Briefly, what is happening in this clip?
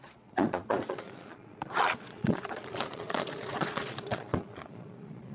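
Hands handling a cardboard box of wrapped hockey card packs and its plastic wrapping.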